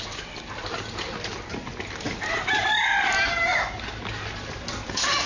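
Rooster crowing once, about halfway through, in one long call of about a second and a half, over faint chicken clucking. A short, sharp sound follows about a second later.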